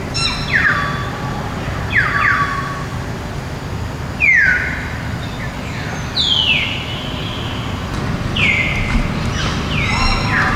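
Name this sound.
animal call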